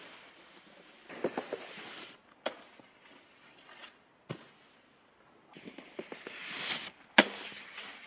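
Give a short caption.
Snowboard scraping over packed snow.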